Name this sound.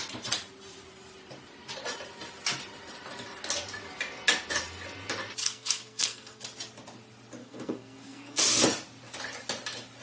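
hammer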